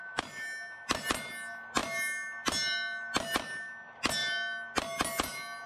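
Rapid gunfire at night, about a dozen shots with some in quick pairs and triples. Each shot is followed by the metallic ring of a hit steel target.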